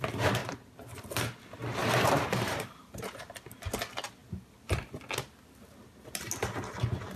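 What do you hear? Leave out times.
Loose wires of a stripped Subaru engine wiring harness being handled, pulled apart and sorted by hand, rustling, scraping on the concrete floor and clicking irregularly.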